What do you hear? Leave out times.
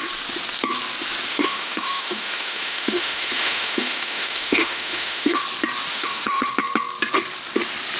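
A metal spatula scrapes and knocks repeatedly against a large metal wok as a chopped spice paste fries with a steady sizzle, the pan giving a short ring with many strokes.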